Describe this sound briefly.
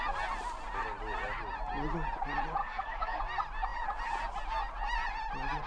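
A huge flock of snow geese calling overhead: a dense, unbroken chorus of high honking.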